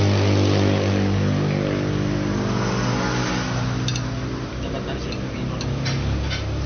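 A motor vehicle's engine running steadily close by, its low hum drifting slightly in pitch, with a few light clicks partway through.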